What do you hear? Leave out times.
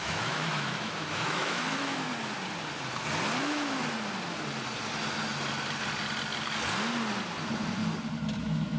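1968 Chevrolet Camaro's high-performance 327 V8 with dual exhaust revved in four quick blips, each rising and falling.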